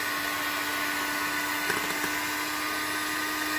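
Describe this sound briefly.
Electric hand mixer running steadily at slow speed, its beaters whisking raw eggs in a glass bowl with an even motor hum.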